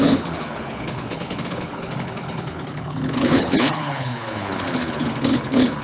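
Freshly rebuilt two-stroke dirt bike engine running on its first start-up, its throttle blipped several times. About three seconds in it revs up hard and the revs fall away, and a few more blips follow near the end.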